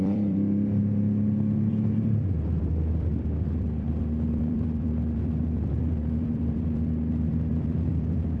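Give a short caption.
Triumph Rocket 3 GT's three-cylinder engine through a Vandemon titanium exhaust, heard from the rider's seat.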